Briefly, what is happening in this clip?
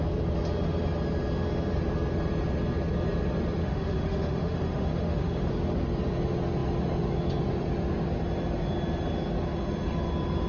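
Cabin noise of a 1999 Volvo B10L bus under way at a steady speed: the engine's drone and road rumble.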